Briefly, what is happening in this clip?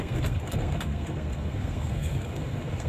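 Car's engine and tyre rumble heard from inside the cabin while driving on an unpaved gravel road.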